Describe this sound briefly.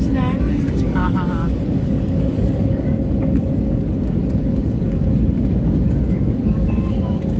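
Airliner cabin noise during landing: a steady engine and airflow rumble heard from inside the cabin.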